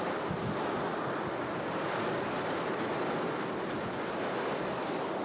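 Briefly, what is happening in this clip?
Surf breaking and washing up a pebble beach.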